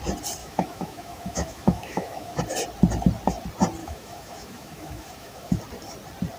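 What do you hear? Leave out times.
Pen writing on paper.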